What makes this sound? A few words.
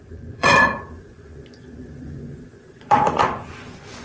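sizzling butter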